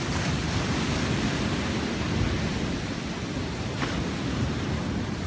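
Sea waves washing onto the shore: a steady rush of surf that swells about half a second in and eases after a couple of seconds.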